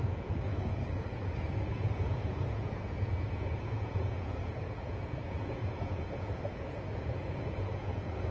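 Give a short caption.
Container flat wagons of a freight train rolling past, a steady rumble of steel wheels on the rails.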